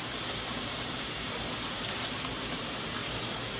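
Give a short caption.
Kitchen tap running a steady stream of water into a stainless steel pot that is already partly full of water.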